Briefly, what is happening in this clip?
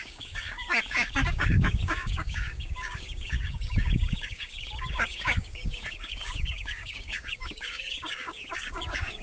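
A group of young ducks and geese peeping and calling continuously, a busy chatter with many short quick calls.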